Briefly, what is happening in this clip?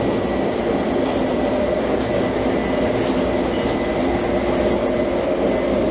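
UTDC H6 subway car running between stations, heard from inside the car: a steady rumble with a constant whine, and scattered clicks of the wheels over the rail.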